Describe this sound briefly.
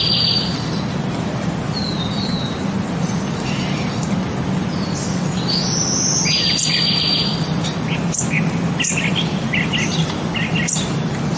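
Birds chirping.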